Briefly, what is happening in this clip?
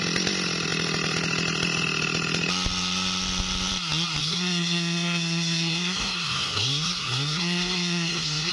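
Stihl MS 382 two-stroke chainsaw running at high revs as it cuts into the trunk of a standing tree to fell it. The engine pitch dips and climbs back up several times, and the sound changes abruptly a few times.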